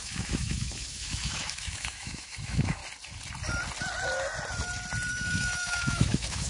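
A rooster crows once: a single long call beginning about halfway through, rising at the start and then held, over a steady background of noise.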